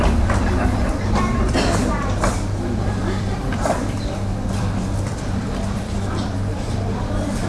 Nova Gorica, Slovenija, Bevkova Knjižnica - Knjižnični Ambient